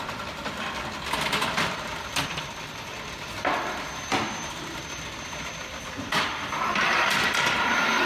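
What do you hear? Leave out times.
Sharp metal clunks at intervals.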